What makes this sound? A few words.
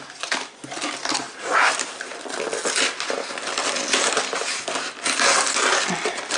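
packaging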